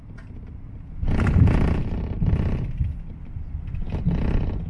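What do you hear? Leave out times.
Minibus driving, its engine and tyre rumble heard from inside the cabin.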